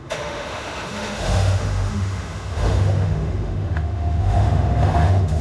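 Ford 5.0L V8 running through a dual exhaust with a Flowmaster Super 10 muffler and flat tips, a deep rumble that builds about one and a half seconds in and is revved, rising again around three seconds in.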